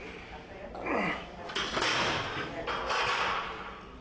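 Sharp metallic clanks of gym weight equipment, two close together about two seconds in, amid voices and a rush of noise.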